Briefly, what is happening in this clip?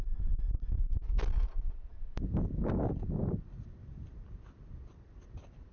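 Electric RC scale crawler truck climbing wooden stairs, with a few sharp knocks as it strikes the steps over a heavy low rumble.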